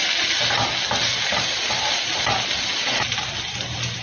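Wooden spatula stirring diced carrots, peas and onion in a nonstick frying pan over a steady light sizzle of frying in ghee, with occasional sharp taps of the spatula against the pan.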